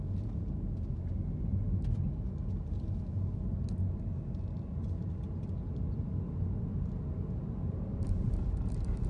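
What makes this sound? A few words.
car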